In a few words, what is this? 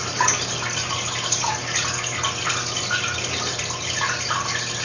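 room tone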